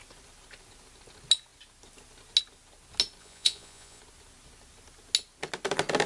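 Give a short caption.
Two spinning metal Beyblade tops clicking against each other in a plastic stadium.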